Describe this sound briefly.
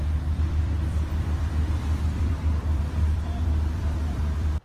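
Small auto-rickshaw engine running, with road noise, heard from inside the open cab.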